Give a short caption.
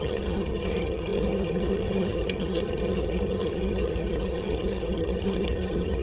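Steady rumbling wind and road noise on a bicycle-mounted camera during an uphill ride.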